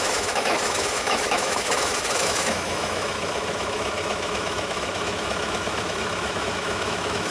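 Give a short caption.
Peugeot 205's 1.4-litre single-point-injection engine being jump-started from cold after standing for months in deep frost.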